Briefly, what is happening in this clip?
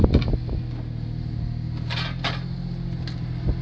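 Compact telescopic loader's engine running steadily while its forks push a heavy sawn log over a gravel track.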